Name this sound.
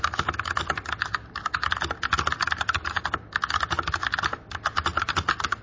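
mechanical keyboard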